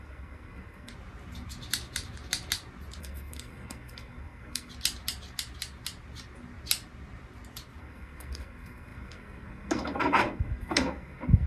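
Small plastic toy pieces and packaging being handled during an unboxing: a scattering of sharp clicks and snips, then a short burst of rustling and a thump near the end.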